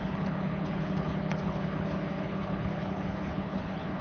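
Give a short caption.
Union Pacific GE C44-9W and C40-8W diesel locomotives running light, their V16 diesel engines a steady low drone as they approach.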